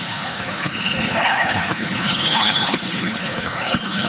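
Live basketball game sound: steady arena crowd noise, with a basketball bouncing on the hardwood court a few times.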